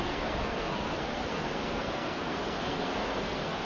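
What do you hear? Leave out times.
Ocean surf washing onto a beach: a steady, unbroken rush of breaking waves.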